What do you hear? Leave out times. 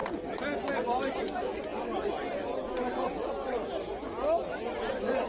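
Crowd of men chattering, many voices overlapping with no single speaker standing out.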